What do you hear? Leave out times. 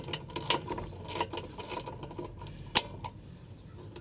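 Ratchet wrench clicking in irregular runs as the rear wheel hub's mounting bolts are backed out, with sharp metallic clinks and knocks from the wrench and hub assembly.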